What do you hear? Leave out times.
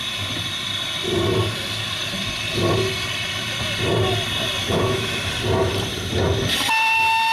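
Narrow-gauge steam locomotive 764.408 'Cozia 1' hissing steam from beside its cylinders as it starts away.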